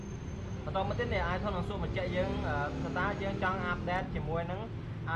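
A person talking from about half a second in, over a steady low rumble of background noise.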